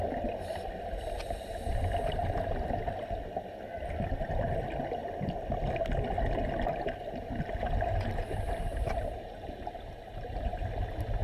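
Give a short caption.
Muffled underwater sound through a camera's waterproof housing: a steady gurgling rumble of air bubbles streaming up from helmet divers' air supply and water moving past the housing.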